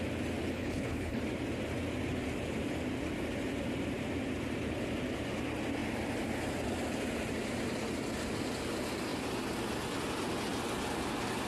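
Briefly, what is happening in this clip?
Tractor-driven multi-crop basket thresher running steadily while threshing: the Farmtrac 45 tractor engine turning the thresher through the PTO under load, with the drum and fans whirring together.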